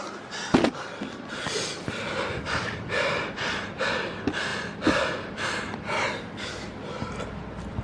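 A man panting hard from exertion, with quick, loud breaths about two to three a second, and a single knock about half a second in.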